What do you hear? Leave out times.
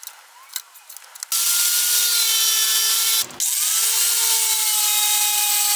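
Angle grinder with a cutting disc cutting galvanised steel sheet in three long passes, its whine dipping and recovering under load.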